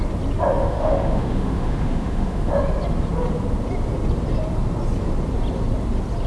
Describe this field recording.
Birds singing, Chicken sounds, Zoom H2n MS+XY